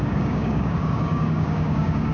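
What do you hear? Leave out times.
Heavy truck's diesel engine running steadily at road speed, heard from inside the cab: a continuous low drone with a strong steady hum.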